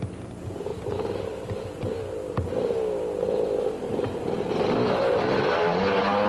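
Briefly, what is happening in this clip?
Yamaha YZ250 two-stroke dirt bike engine revving up and down, its pitch climbing and dropping as the throttle is worked.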